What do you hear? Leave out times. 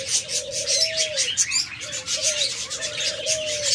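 A flock of caged budgerigars chattering and chirping without a break.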